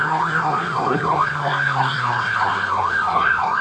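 Police car siren warbling rapidly up and down, about two rises and falls a second, with a low steady hum underneath that slowly drops in pitch.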